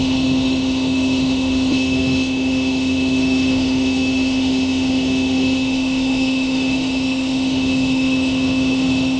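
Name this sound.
gas burner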